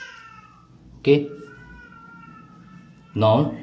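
A cat meowing in the background, fainter than the voice: one rise-and-fall meow at the start, then a longer, steadier, fainter call through the middle.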